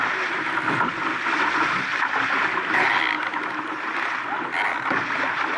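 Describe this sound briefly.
Water rushing and splashing along the hull of an RS Aero sailing dinghy moving fast in a strong breeze: a steady hiss with occasional sharp knocks.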